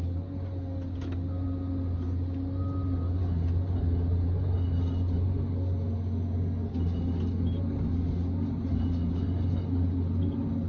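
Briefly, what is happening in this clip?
Diesel engine and hydraulics of a John Deere 1270G forestry harvester running steadily, heard from inside the cab.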